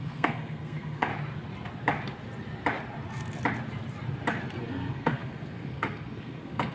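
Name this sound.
knocking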